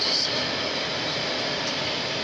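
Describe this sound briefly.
Intermodal container freight wagons rolling past: a steady rumble of steel wheels on rail, with scattered sharp clicks as wheelsets cross rail joints and a thin high wheel squeal.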